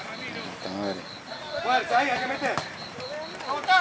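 Shouted calls from people at a youth football match, a few short phrases with gaps between them.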